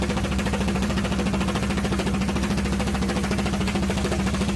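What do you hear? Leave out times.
Small wooden fishing boat's engine running steadily under way, loud and unchanging, a constant low drone with no change in speed.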